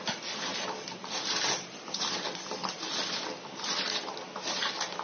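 A hand mixing diced raw potato with spice powder in a stainless steel bowl: soft rustling and squishing in irregular strokes as the pieces shift and rub against the steel.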